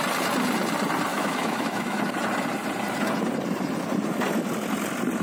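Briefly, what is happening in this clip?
Swaraj farm tractor's diesel engine running steadily as it pulls a loaded trailer away.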